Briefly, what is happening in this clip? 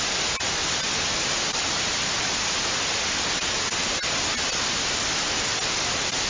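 Steady white noise: an even, unbroken hiss, brightest in the treble, with no other sound over it.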